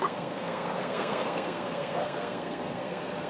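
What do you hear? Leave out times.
Steady outdoor noise of wind and water, with a faint steady hum and a few light clicks.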